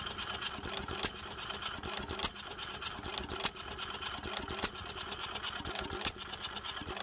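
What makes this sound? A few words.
stationary engine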